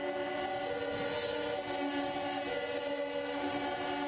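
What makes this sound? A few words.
siren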